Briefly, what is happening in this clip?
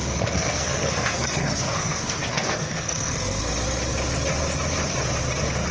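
Komatsu D85E-SS crawler bulldozer's diesel engine running steadily as the machine works, its pitch rising and falling several times as the load and throttle change.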